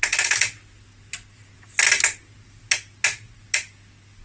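Relays in an IMPO ES 11.17 lab power supply clicking as the DC output voltage is turned up, switching the transformer taps: two quick clattering runs of clicks, then four single clicks about half a second apart.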